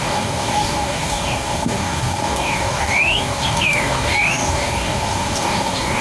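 A bird calling three times, each call a whistled note that slides down and then up, over a steady background drone. A single sharp click sounds about one and a half seconds in.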